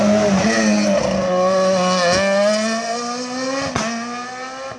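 Peugeot 207 rally car passing close by at speed, its engine note dipping slightly, then climbing steadily as it accelerates away, with a couple of sharp cracks along the way.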